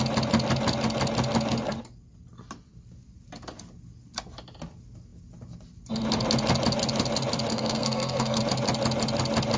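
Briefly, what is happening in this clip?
Singer electric sewing machine running a straight stitch through layered terry cloth and cotton, a fast, even stitching hum that runs in spurts.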